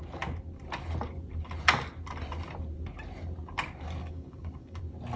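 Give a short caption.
Light, irregular clicks, taps and rubbing from hand work at a rod-wrapping jig: a fishing rod turned in its rollers as thread wraps onto a guide foot.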